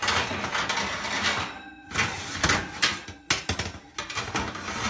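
Wire oven rack slid along its runners inside the oven: metal scraping and rattling for about the first two seconds, then a string of sharp clanks as it is shifted and set in place.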